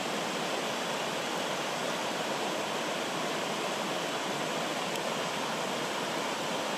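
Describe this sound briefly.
Rocky stream babbling and rushing over small cascades between boulders: a steady, unchanging rush of water.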